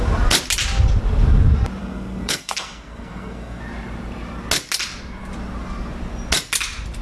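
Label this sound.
airsoft pistol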